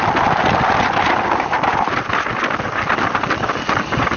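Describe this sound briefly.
A small boat's engine running steadily, with wind buffeting the microphone.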